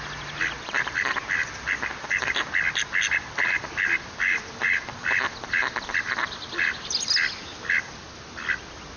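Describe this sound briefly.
Mallard ducks quacking.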